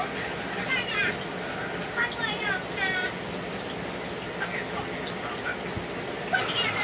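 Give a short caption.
Aquarium water trickling and bubbling steadily in a fish tank, with faint voices in the background.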